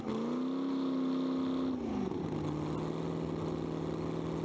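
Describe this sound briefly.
Supercharged alcohol-burning big-block Chevy V8 of a front-engine dragster running, heard from the driver's seat.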